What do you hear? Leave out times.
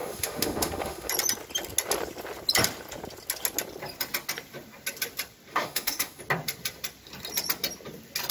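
A chain winch pulling an old car up a steel-grated ramp onto a car-hauler trailer.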